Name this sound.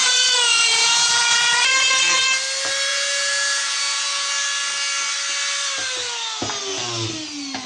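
rotary tool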